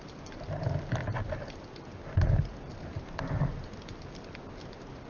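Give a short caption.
Underwater ambience: a faint, steady crackle.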